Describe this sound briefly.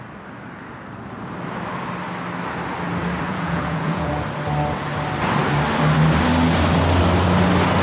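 Car and road noise: a rushing sound that swells and fades.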